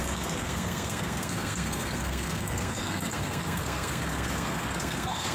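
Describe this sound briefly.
Three thin streams of water falling from pipe spouts into a koi pond: a steady splashing trickle.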